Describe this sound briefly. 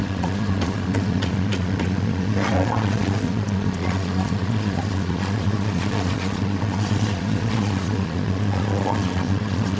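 A cooking utensil clicking and scraping against a pan now and then as sloppy joe filling is stirred, over a steady low hum.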